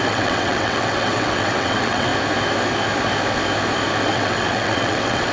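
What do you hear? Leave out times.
Steady machine drone: an even hiss with several fixed tones held unchanged throughout, the sound of a motor or fan running in the room.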